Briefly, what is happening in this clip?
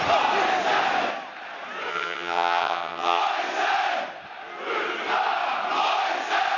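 Football supporters chanting in unison in a stadium stand.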